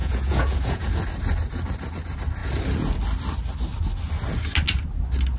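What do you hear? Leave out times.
A cloth rubbing oil into a guitar fretboard, soft back-and-forth wiping strokes along the neck and over the frets.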